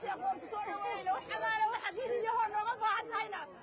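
Speech: people talking, their voices overlapping.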